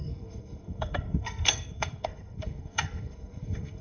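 A metal tightening tool clicks and clinks against the cylinder fins and Torx cylinder bolts of a STIHL FS280 trimmer engine as it is fitted into the bolt heads and turned to snug them. There are about seven sharp clicks, starting about a second in, over a low rumble.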